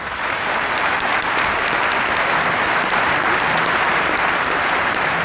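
Audience applauding: the applause starts at once and builds over the first second, then holds steady, with single sharp claps standing out.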